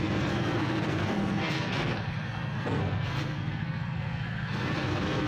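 Automatic vertical bag-packing machine running: a steady low mechanical hum with a motor tone that comes and goes, and a few sharp clacks as bags are sealed and released.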